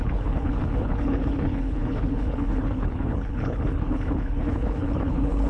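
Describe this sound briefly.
Wind rushing over the microphone of a handlebar-mounted camera on a road bike at race speed, with a steady hum and rumble from the tyres on the asphalt.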